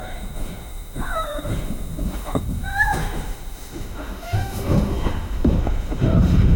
wuppertal, kurt-drees-str, opera
inside the opera, during the performance of the dance piece komm tanz mit mir by the pina bausch ensemble
soundmap nrw - social ambiences and topographic field recordings